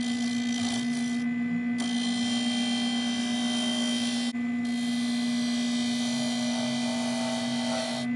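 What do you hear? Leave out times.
Wood lathe running with a steady motor hum while a hand-held tool works the spinning wood blank, giving a rough scraping noise that breaks off for short moments as the tool lifts away.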